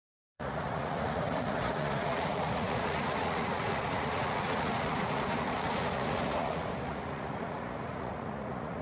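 Train running, a steady loud rushing noise with a low hum underneath. It cuts in suddenly about half a second in and eases a little about seven seconds in.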